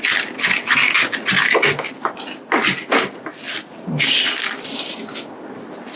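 Potting soil being poked and pressed down into a plastic pot to close the air gaps: a quick run of crunchy scratching strokes for about three and a half seconds, then a longer rustle around four and a half seconds in.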